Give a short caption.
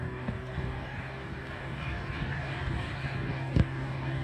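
A steady low engine hum.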